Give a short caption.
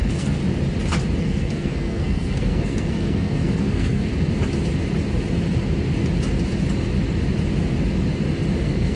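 Jet airliner cabin noise while taxiing: the engines' steady low rumble.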